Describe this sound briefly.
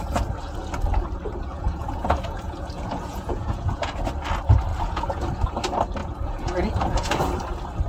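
Low rumble of wind and sea on a small boat's open deck, with scattered knocks of hands and gear and indistinct voices.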